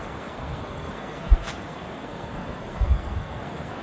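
Steady rush of river water over rocks, with a sharp low thump about one and a half seconds in and two smaller thumps about three seconds in.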